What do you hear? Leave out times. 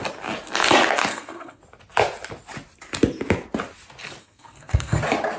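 Paper and packaging rustling and crinkling in irregular bursts as items are unwrapped and handled, with a few sharp clicks.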